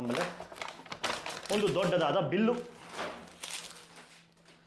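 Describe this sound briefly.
Paper and cardboard takeaway packaging rustling and crinkling as a carry bag and boxes are handled, in short bursts between a man's speech.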